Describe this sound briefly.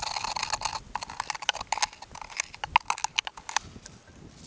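Wooden pestle crushing and grinding peppercorns in a wooden mortar.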